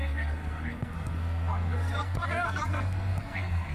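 Players' shouts and calls across a football pitch over a steady low rumble, with one sharp thud of a football being kicked about a second in.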